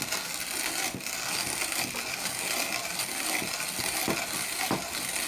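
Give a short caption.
Vintage hand-cranked conical burr coffee grinder grinding coffee beans on its finest setting: a steady crunching and rasping as the handle turns.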